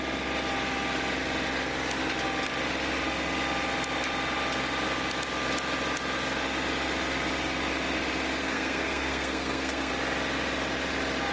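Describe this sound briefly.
Tractor engine running steadily under load while a strap pulls a notched silver maple over.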